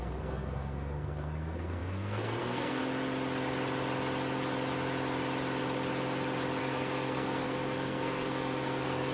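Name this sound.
airplane engine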